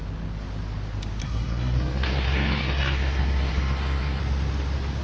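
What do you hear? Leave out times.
Electric desk fan running: a steady low hum with a rush of air.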